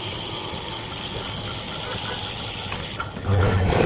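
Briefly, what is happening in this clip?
Hollow-chisel mortiser running with a steady motor hum, its square chisel bit plunged again and again into a wooden chair leg to cut a mortise, each plunge a louder burst of cutting noise. The cuts come in groups.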